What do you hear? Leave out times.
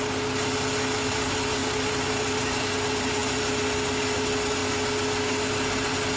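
Ford Mustang GT's 5.0 V8 idling steadily on a chassis dyno, a constant drone with a steady whine over it and no revving.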